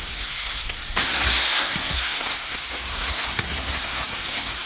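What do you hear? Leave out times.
Footsteps crunching in deep snow and a plastic sled sliding over it, faint and irregular, over a steady outdoor hiss and wind rumble on the microphone.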